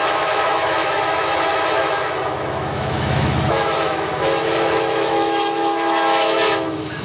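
Diesel freight locomotive's air horn sounding two long blasts, the first breaking off near the middle and the second ending about six and a half seconds in, over the low running of the EMD diesel engines as the lead unit passes close by.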